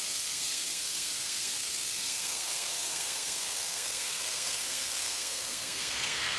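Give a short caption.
Gas hand torch flame hissing steadily as it heats glass on a glass lathe, warming a joint for a glass-to-glass seal.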